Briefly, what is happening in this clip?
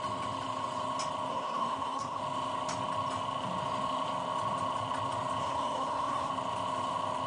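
MIG welding on steel: the arc crackles over a steady machine hum.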